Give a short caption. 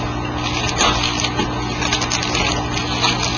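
Household handling noises.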